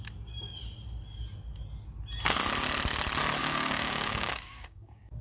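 Milwaukee 12 V cordless drill spinning a wire wheel against tree bark to strip off spray paint: a loud burst of wire-wheel scrubbing over the motor's whine, starting about two and a half seconds in and stopping suddenly about two seconds later.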